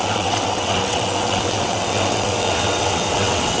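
Washing machines in their final spin cycle: a Miele W5748 drum spinning up towards 1200 rpm, a steady hum of motor and drum, with a Whirlpool AWM 1400 running alongside as it gets ready for its next spin burst.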